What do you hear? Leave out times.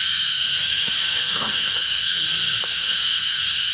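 Steady, unbroken insect chorus: a dense high-pitched hum that holds one level throughout.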